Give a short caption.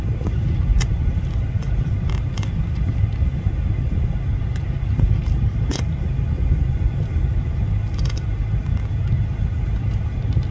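Steady low rumble of an idling car engine, with a few faint clicks and taps scattered through it.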